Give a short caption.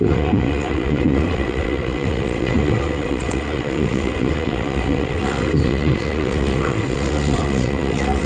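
Fukushima Kotsu Iizaka Line electric train running, heard from inside the passenger car.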